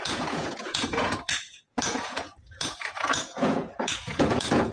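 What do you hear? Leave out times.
Shovels and hoes scraping through gravel, with stones clattering into steel wheelbarrows in irregular bursts and occasional sharp clinks of rock on metal.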